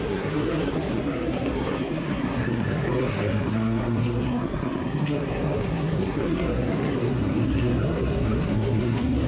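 Street traffic: motorbike and car engines running in a steady rumble, with an engine hum growing a little louder about three and a half seconds in.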